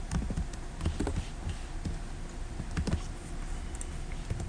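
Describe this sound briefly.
Computer keyboard typing.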